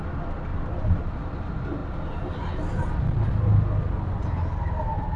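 Engine and road noise of a petrol-engined TVS King auto-rickshaw (bajaj) under way, heard from inside its open cabin: a steady low rumble.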